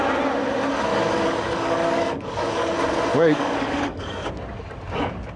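Electric motors and cable winch of a hand-built model Marion dragline running with a steady whirring hum and rasping gear noise as it hauls cable. It stops briefly about two seconds in, runs again, and stops about four seconds in, followed by a few light clicks.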